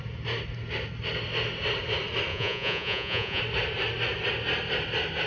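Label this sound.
model train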